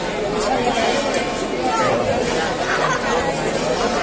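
A large outdoor crowd talking among themselves: a steady babble of many voices at once, with no single speaker standing out.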